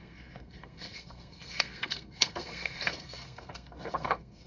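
Glossy magazine pages being turned and smoothed down by hand: a handful of crisp paper rustles and crackles, the loudest about two and a half seconds in, over a low steady hum.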